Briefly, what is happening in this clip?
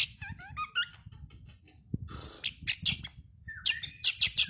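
Oriental magpie-robin (kacer) singing.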